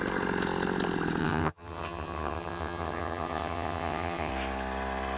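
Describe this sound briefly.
Small engine of a backpack motorized sprayer running steadily while it mists pesticide.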